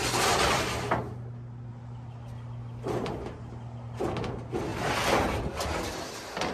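A sheet of used, rusty corrugated tin roofing scraping and sliding over the metal roof as it is pushed into place by hand, in several long scrapes with a few knocks. A steady low hum sounds behind it and stops a little past halfway.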